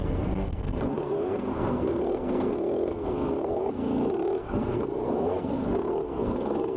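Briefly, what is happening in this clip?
Small supermoto motorcycle engines revving hard and dropping back over and over as the riders ride and hold wheelies, the pitch climbing and falling with each twist of the throttle.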